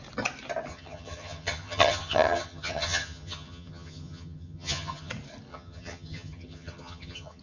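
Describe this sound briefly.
Pit bulls licking stainless steel divided feeding plates, the tongue and teeth clinking and scraping on the metal in quick irregular bursts.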